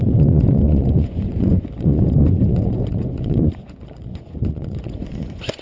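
Heavy thudding footfalls and buffeting rumble from a player running on grass with a body-worn action camera, loud for about four seconds and then easing off. A short clatter of sharp clicks near the end.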